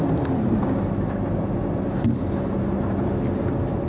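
Steady engine and road noise inside a moving road vehicle, with a steady hum underneath and one sharp click about two seconds in.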